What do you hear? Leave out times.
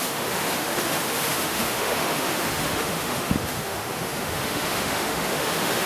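Small sea waves washing in over sand and around granite boulders.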